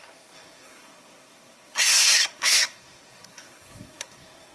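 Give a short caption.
Power drill driving a wood screw through a board into a wooden post.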